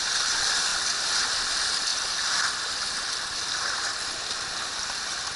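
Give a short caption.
Rushing, splashing whitewater around a kayak running a river rapid.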